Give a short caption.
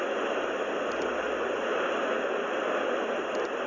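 A steady, even rushing hiss with no pitch or rhythm, holding at one level throughout.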